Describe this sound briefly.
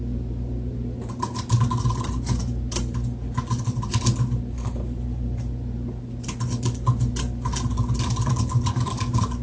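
Typing on a computer keyboard: two runs of quick key clicks.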